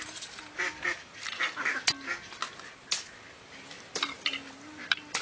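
Steel ladle clinking and scraping against a metal cooking pan and steel plates as curry is served, with a dozen or so sharp clinks. Underneath, a low steady call repeats in short spells.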